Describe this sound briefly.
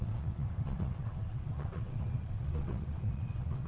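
Running noise inside a moving Fukui Railway F1000 series light-rail car: a steady low rumble with occasional clicks of the wheels over the track.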